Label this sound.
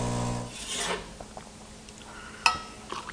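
espresso machine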